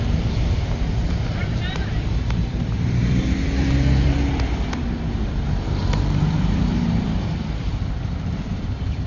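Road traffic on a city street: cars and a motorcycle running and passing close by, a steady low rumble, with people's voices in the background.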